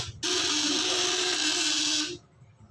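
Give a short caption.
Homemade electric fish shocker's vibrating contact-breaker points (platina) buzzing loudly on 24 V batteries with a hiss over the tone, working heavily under a 1500-watt lamp load. The buzz stops and restarts several times.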